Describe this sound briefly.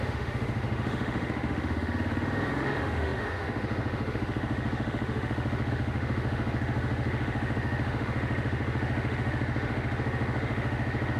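Yamaha Kodiak 700 ATV's single-cylinder four-stroke engine idling steadily, the quad standing still.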